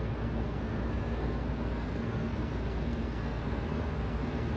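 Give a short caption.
A loud, steady mechanical drone with a low hum underneath.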